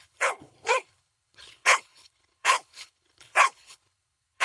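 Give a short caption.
A dog barking repeatedly.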